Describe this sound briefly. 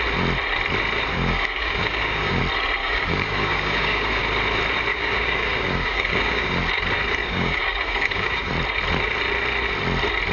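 Small engine of a caged dirt-track racing kart running hard on practice laps, its note rising and falling again and again as the throttle is opened and eased through the turns.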